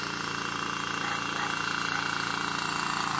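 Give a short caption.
Arc welding on steel fence pipe: the crackle and hiss of the welding arc over a steady engine hum whose pitch steps up and down a few times.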